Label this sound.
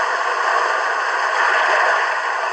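water noise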